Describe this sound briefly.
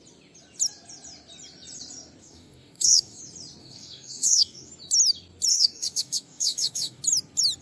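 White-eye (pleci) singing in the ngalas style: quick runs of short, sharp, high-pitched chirps in clusters, broken by brief pauses.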